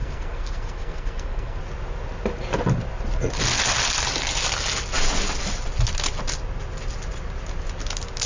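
Foil trading-card pack wrappers crinkling and rustling as they are handled. A louder stretch of crackling runs from about three and a half to six seconds, with a few sharp crackles near the end.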